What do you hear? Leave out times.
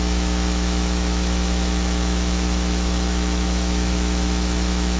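Steady electrical hum, several low tones at once, under a constant hiss: electrical noise picked up by the recording.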